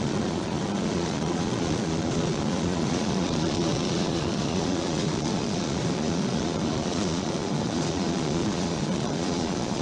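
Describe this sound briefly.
Steady road and wind noise inside a vehicle cruising at highway speed: tyres rolling on asphalt and air rushing past the cab.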